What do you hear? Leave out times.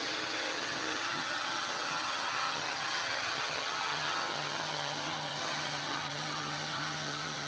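Modified pulling tractor with several exposed engines running flat out under load as it drags the sled.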